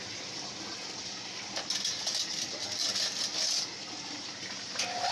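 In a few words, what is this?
kitchen sounds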